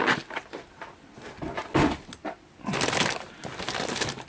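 Plastic packaging being handled: rustling and crinkling with light rattles, and one sharp knock about two seconds in.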